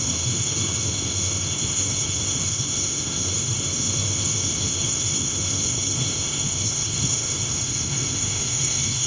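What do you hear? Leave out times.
A small liquid-circulation pump and an ultrasonic transducer run together in a water tub, making a constant hiss with several high steady tones over a low hum. Nothing starts, stops or changes.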